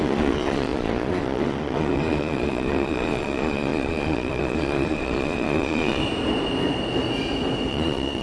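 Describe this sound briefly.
R160-series subway train pulling into a station, its wheels rumbling heavily on the rails.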